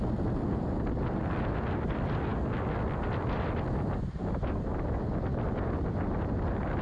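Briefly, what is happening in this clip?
Wind from riding speed rushing over the microphone of a camera on a moving road bike: a steady loud rush, heaviest in the low end, that eases briefly a few times.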